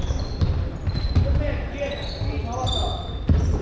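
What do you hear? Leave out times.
Basketball game in a reverberant gymnasium: a basketball bouncing on a hardwood court in irregular knocks, under players' and spectators' shouts and chatter.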